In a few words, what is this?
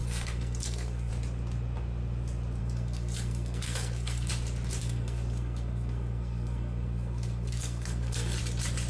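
foil wrapper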